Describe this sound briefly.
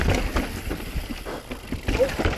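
Mountain bike riding down a rough trail: the bike rattling and knocking over roots and rocks.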